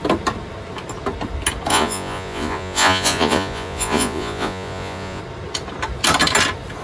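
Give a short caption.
Irregular metallic clicks, taps and short scrapes of a long screwdriver working at a screw deep inside the housing of a Parkside PTK 2000 D3 table saw.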